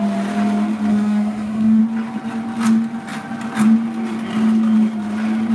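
Vertical slow juicer running with a steady motor hum, crushing carrots as they are fed into the chute. Two sharp cracks come about three and four seconds in.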